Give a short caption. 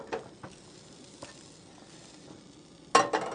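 Hot dogs sizzling in a frying pan on a two-burner propane camp stove.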